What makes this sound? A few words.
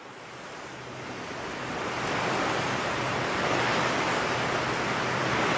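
sea waves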